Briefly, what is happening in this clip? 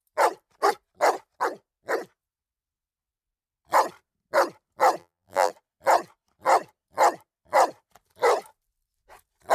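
A ridgeback–bullmastiff cross dog barking loudly and repeatedly.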